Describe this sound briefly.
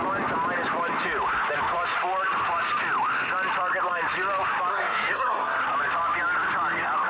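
Radio voice chatter, tinny and hard to make out.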